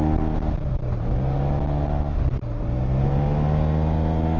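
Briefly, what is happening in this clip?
Maxi-scooter engine pulling the bike along, its pitch climbing and dropping several times as the throttle is opened and closed through the bends.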